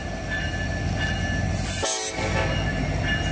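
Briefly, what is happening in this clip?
EMD SD70ACe diesel-electric locomotives approaching and passing, their diesel engines rumbling louder as they come by.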